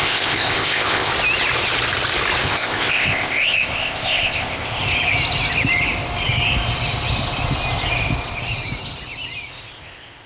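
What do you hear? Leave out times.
Shallow river water rushing and splashing over stones.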